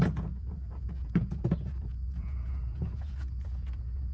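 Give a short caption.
Tubing cutter being worked around the copper liquid line to cut out the filter drier.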